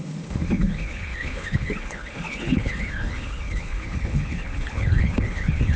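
Wind and water noise around a small fishing boat at sea, with a few knocks. A thin, wavering high whine runs underneath.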